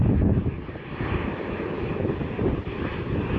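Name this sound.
jet engine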